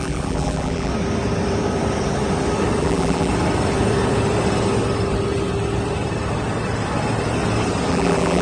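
Heavy-haul truck's diesel engines running steadily close by: a continuous low drone with a steady whine over it.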